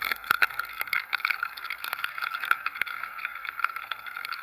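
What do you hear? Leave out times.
Hurricane wind buffeting and rain pelting a camera mounted on the outside of a moving pickup truck.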